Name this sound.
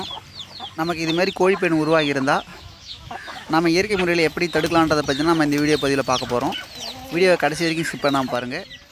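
chicken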